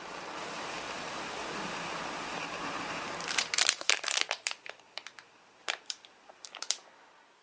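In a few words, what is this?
plastic packaging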